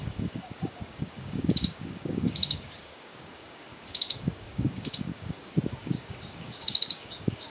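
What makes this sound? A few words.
squirrel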